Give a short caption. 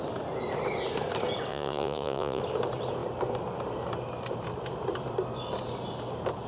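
Garden birds chirping and singing throughout, over the low rumble of a battery-powered LGB Stainz model locomotive and its coaches running on garden track.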